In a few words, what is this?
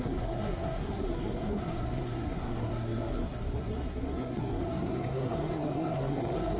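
car engine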